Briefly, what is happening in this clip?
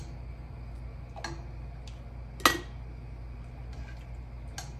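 Scattered light clicks and taps as a slotted spoon scoops chicken pieces out of a stainless stockpot and drops them through a plastic funnel into glass canning jars.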